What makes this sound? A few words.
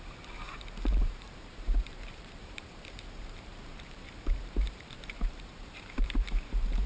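snow sliding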